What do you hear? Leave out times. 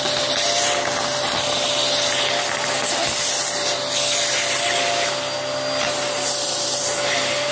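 Vacuum cleaner running steadily with a whining motor, its hose wand at a pile of hair and bits of coloured paper on carpet.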